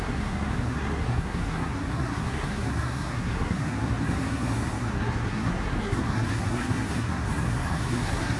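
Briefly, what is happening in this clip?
Volvo EC300DL tracked hydraulic excavator's diesel engine running steadily as the machine tracks and slews under its own power.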